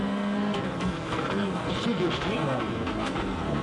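Onboard sound of a Ford Fiesta RS WRC's turbocharged four-cylinder engine held at steady high revs, then, under a second in, the throttle comes off and the revs fall and jump again and again with quick downshifts and sharp cracks from the exhaust as the car brakes into a corner.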